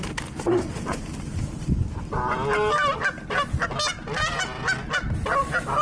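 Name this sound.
goose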